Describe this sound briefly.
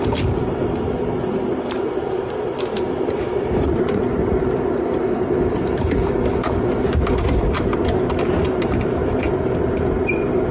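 Scattered light clicks and scrapes of hands handling wires and a lead inside an open AV receiver chassis.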